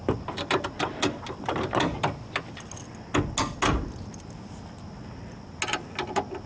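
Metal clicks, clinks and rattles of a trailer's hitch coupler and safety chains being handled while the coupler is latched onto a pickup's ball hitch. A string of short sharp clanks comes in clusters, loudest about three seconds in.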